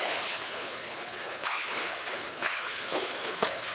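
Hockey sticks and the puck clacking on the floor of an indoor rink: a burst of scraping noise near the start, then four sharp cracks in the second half, with a reverberant hall behind them.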